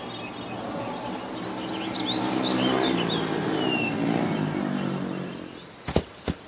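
Motorcycle engine running steadily as the bike rides up, growing louder and then fading out as it pulls up and stops, with birds chirping in the background. A few sharp knocks follow near the end.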